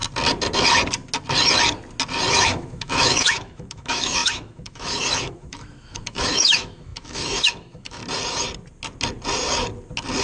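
Round chainsaw file rasping across a saw chain cutter by hand, in about a dozen back-and-forth strokes a little more than one a second. The file is cutting out the cutter's gullet before the top plate is sharpened.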